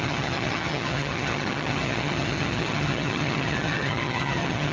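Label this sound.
roller coaster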